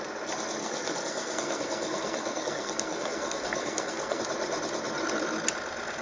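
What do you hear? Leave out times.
Mini mill running with a 16 mm end mill taking a light finishing cut across the face of a brass bearing half.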